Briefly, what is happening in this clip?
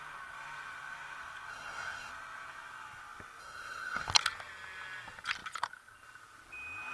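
Snowmobile engine running at a steady cruise with a high whine.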